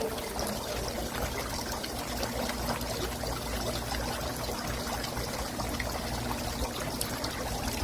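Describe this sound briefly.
Tiered garden fountain, water pouring and trickling steadily from the top spout into the bowls below.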